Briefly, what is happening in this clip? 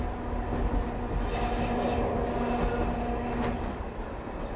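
Hankai Mo351 tram's nose-suspended (tsurikake) traction motors whining steadily with gear hum while running, over a low rumble of wheels on rail, with clicks of the wheels crossing rail joints.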